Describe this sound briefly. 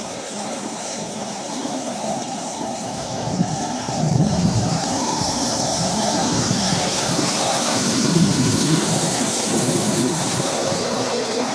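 Creek water rushing over rocks in shallow rapids and small cascades.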